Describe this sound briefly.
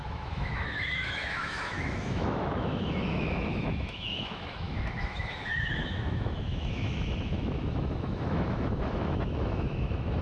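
Indoor rental kart lapping on a smooth concrete track, heard onboard as a steady rumble and rush.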